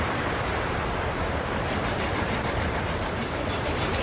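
Hand saw cutting through a log on a sawbuck, starting about halfway in as a quick, even run of back-and-forth strokes and stopping just before the end, over a steady background hiss.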